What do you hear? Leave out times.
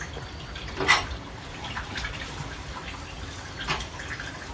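Light kitchen clatter: a few short knocks and clicks of utensils and dishes.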